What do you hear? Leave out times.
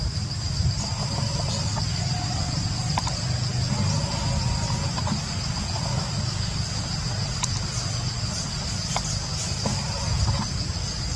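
Insects droning in a steady high-pitched chorus, with a low rumble underneath and a few faint ticks.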